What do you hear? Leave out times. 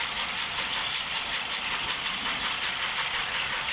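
Unrebuilt Bulleid Battle of Britain class Pacific No. 34081's three-cylinder exhaust beating rapidly and evenly as the engine works a freight train, growing steadily louder as it approaches.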